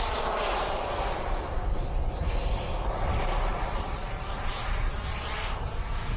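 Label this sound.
model jet turbine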